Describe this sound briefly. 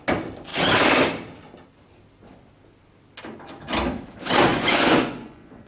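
Cordless drill-driver running in short bursts, driving the bolts into the tumble dryer's top support bracket.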